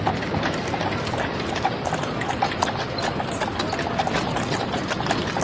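Horse hooves clip-clopping on a street, many irregular knocks over a steady background of street noise.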